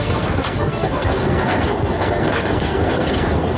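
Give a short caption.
Jenbach JW 15 narrow-gauge diesel locomotive passing with a train of open passenger wagons.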